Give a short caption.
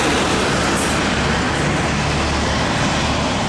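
Jet engines of a Boeing 737-800 freighter running steadily at taxi power as the aircraft taxis close by. The sound is a continuous loud rumble and hiss with a few held tones.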